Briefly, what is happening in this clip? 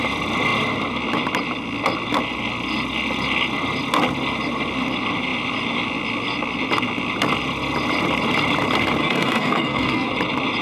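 Dune buggy's engine running steadily as it drives over a rough dirt track, with scattered sharp knocks and rattles from the bumps, picked up by a camera mounted on the buggy's front.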